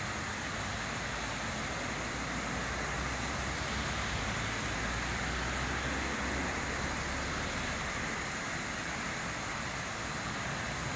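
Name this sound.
fountain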